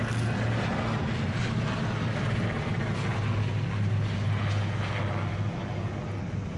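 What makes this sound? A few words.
RC crawler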